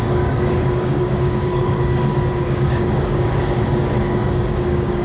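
Iveco Cursor 9 straight-six diesel of an Iveco Urbanway 18 articulated bus, heard from on board, running steadily under way at an even pitch, with a steady whine above the engine drone.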